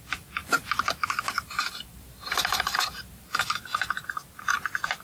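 Fingers tapping quickly and lightly on a cardboard matchbox, in several bursts of rapid taps.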